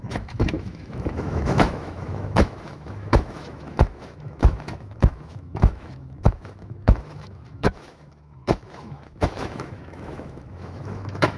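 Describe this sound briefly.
Mattock and shovel chopping into root-filled forest soil while digging.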